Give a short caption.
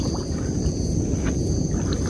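A trammel net being hauled by hand into a small boat, with the wet net rustling against the hull over a steady low rumble.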